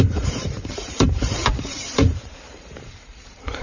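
Beckson Thirsty Mate hand bilge pump being worked, with about four sharp plunger strokes roughly half a second to a second apart, pumping water out from under the canoe's rear airbag.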